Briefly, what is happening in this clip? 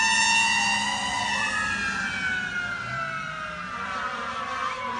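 A fire engine's siren passing.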